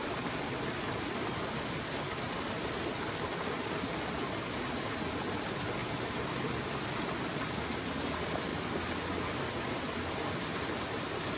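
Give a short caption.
Rain falling on the surface of a pond: a steady, even hiss of drops that does not let up.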